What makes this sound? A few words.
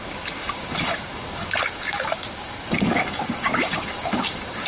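water splashing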